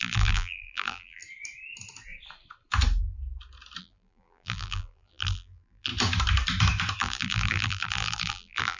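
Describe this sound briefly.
Computer keyboard typing: quick runs of keystrokes separated by short pauses.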